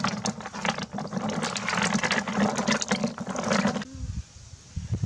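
Snail shells clattering and scraping against each other and the plastic in a bucket as a hand stirs through them: a dense run of rapid clicks. It stops abruptly about three-quarters of the way through, giving way to low, uneven rumbles.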